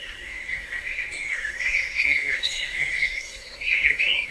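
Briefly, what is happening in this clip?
Several songbirds chirping and singing over one another.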